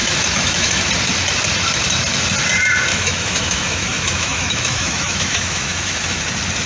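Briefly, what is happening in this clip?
Miniature steam locomotives double-heading a passenger train past, giving a steady noisy run of engine and wheel sound.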